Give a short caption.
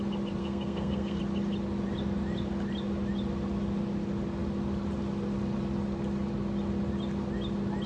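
A steady low mechanical hum, with a songbird singing several times over it: short groups of high chirps and a fast high trill.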